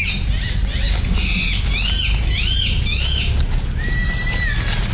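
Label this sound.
birds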